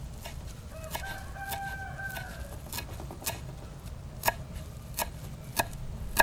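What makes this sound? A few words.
clicks, rooster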